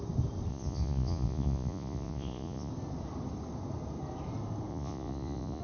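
Steady background noise with faint, high cricket chirping.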